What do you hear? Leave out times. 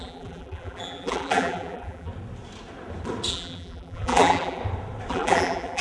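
A squash rally: the ball smacking off rackets and the court walls in a long, irregular run of sharp hits, with shoes squeaking on the wooden floor.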